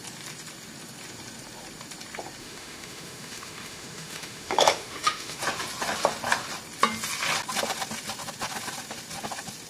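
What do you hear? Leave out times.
Wooden spoon stirring dry basmati rice in a stainless steel pan, the grains rustling and scraping against the metal in bursts, over a faint steady sizzle.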